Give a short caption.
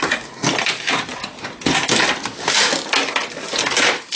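A flat grey IDE ribbon cable being unplugged and pulled out of a desktop PC's open metal case: irregular rustling, scraping and clicking as the cable and connectors drag against the sheet-metal chassis and plastic parts.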